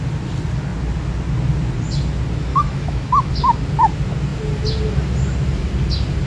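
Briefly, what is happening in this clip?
Puppies whimpering in short, high squeaks that come in little runs of three or four, over a steady low rumble, with faint short clicks throughout.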